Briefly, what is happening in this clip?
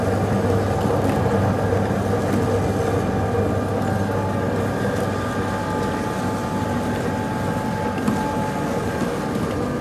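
Baader 694 meat-bone separator running steadily as it presses cod frames through its perforated drum into mince: an even mechanical hum with several held tones.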